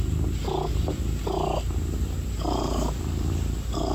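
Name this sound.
cat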